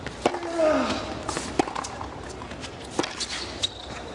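Tennis rally on a hard court: sharp pops of racket strikes and ball bounces every second or so, with a player's short falling grunt on a stroke about half a second in.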